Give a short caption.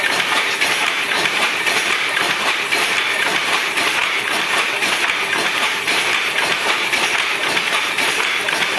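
Power loom running, its wooden sley and shuttle mechanism making a loud, steady, dense clatter of repeated sharp knocks.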